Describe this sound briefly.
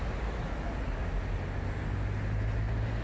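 Steady road-traffic noise from cars passing on a busy bridge, a continuous low rumble with tyre hiss.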